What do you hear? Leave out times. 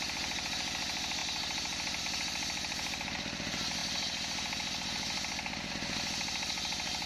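Belt-driven table circular saw ripping lengthwise through a jackfruit log, its motor running steadily under load with a dense rattling whine.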